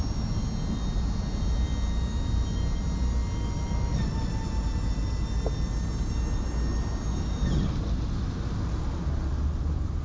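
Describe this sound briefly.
Electric-hydraulic tipper pump on a Ford Transit caged tipper whining steadily as it raises the tipper body.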